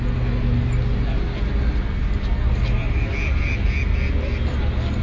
花崗山綜合田徑場, Hualien City - Running voice
Students of running activities, Mower noise, Birds sound
Binaural recordings
Zoom H4n+ Soundman OKM II